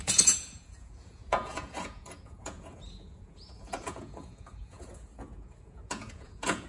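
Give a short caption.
Irregular metallic clinks and knocks of tools and sheet metal being handled during bodywork.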